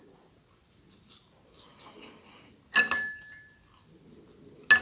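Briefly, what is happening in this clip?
Wooden chopsticks clinking against the dishes: about five sharp clinks, some with a short ring, with quieter chewing in between.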